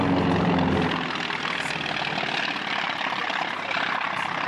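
A piston-engined World War II fighter flying past, its engine and propeller making a broad, loud roar. A low steady hum underneath ends about a second in.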